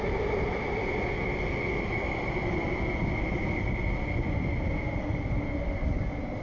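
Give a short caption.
MTR West Rail Line SP1900 (IKK) electric train pulling into the platform. The wheels rumble on the rails under a motor whine that falls slowly in pitch as the train slows.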